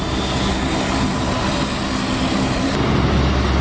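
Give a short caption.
Four turboprop engines of a Lockheed P-3 Orion running loud and steady.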